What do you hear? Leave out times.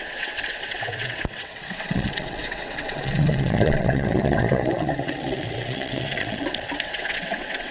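Underwater sound picked up through a dive camera's housing.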